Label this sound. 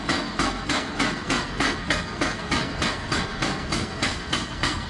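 hydraulic breaker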